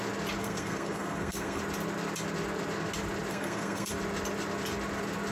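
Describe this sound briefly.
A handful of light metallic clicks from an open-end wrench turning the nut on a pump's through-bolt, spread irregularly over a steady low hum.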